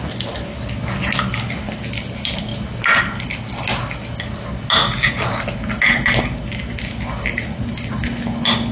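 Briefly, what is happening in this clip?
Maltese dog chewing and lapping soft food from a ceramic bowl, with a few sharp clinks of a metal spoon against the bowl.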